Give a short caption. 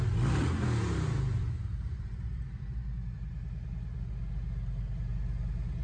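2020 Harley-Davidson Road Glide's Milwaukee-Eight 107 V-twin running.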